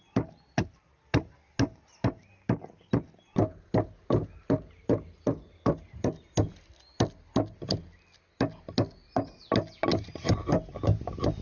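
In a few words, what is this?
mortar and pestle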